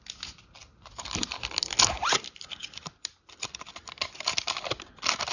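Silver foil wrapper of a 1992-93 Upper Deck hockey card pack being crinkled and torn open, in a run of irregular crackling rips, loudest about one and a half seconds in and again near the end.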